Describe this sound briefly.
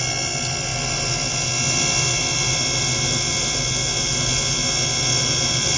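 Small ultrasonic bath running with a metal probe dipped in the water: a steady buzzing hiss with many fixed tones, the audible noise of ultrasonic cavitation in the liquid.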